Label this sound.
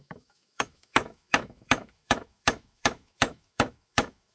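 tool strikes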